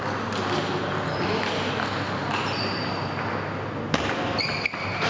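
Table tennis ball knocking a few times, single clicks rather than a steady rally, over the background murmur of voices in a sports hall.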